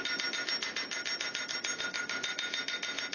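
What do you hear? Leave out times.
Hand hammer forging a red-hot steel axe head on an anvil.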